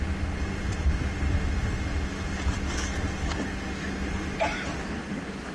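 Cabin noise of a McDonnell Douglas MD-83 taxiing: a steady low rumble and hum with light hiss, heard from inside the cabin. A couple of short knocks or rattles come through, one about half a second in and a stronger one a little past the middle.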